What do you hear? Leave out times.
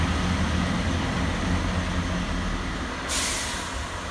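Class 165 diesel multiple unit pulling away.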